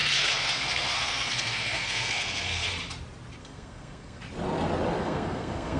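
Hotel room curtains drawn open with a curtain wand, the hooks sliding and rattling along the track for about three seconds. About a second and a half later a sliding glass balcony door is opened and a lower, steady rushing of outdoor noise comes in.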